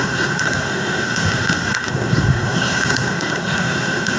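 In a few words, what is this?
click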